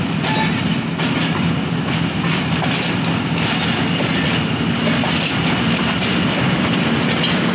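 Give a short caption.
Passenger train coaches rolling past as the train pulls out, wheels clicking over the rail joints with a faint wheel squeal now and then, over a steady low hum.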